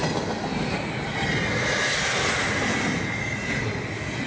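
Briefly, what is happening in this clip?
Norfolk Southern double-stack intermodal freight cars passing at speed: a steady rumble and rattle of wheels on rail.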